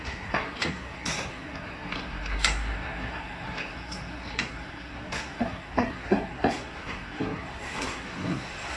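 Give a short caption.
Irregular metallic clicks and knocks of hand tools and brake parts being handled at a car's front wheel during a brake pad change.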